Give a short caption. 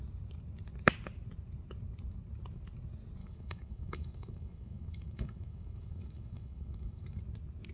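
Wood campfire burning, crackling with scattered sharp pops.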